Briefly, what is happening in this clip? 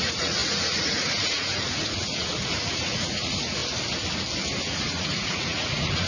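Heavy rain pouring steadily onto a waterlogged street: an even, continuous hiss.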